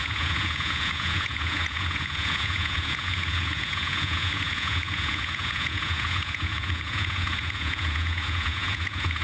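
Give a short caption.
Steady running noise of a vehicle travelling on the road.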